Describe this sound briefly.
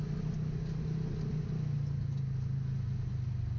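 Polaris RZR XP 1000 side-by-side's parallel-twin engine running as it drives, its pitch rising and falling gently with the throttle.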